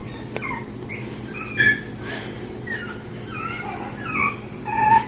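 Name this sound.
puppy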